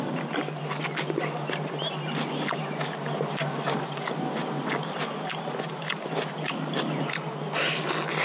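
A person biting into and chewing food, with short, sharp crunches at irregular intervals.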